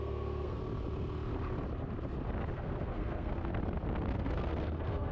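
Motorbike engine running steadily while cruising at about 50 km/h, with wind rushing over the microphone.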